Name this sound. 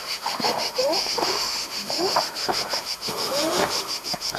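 insects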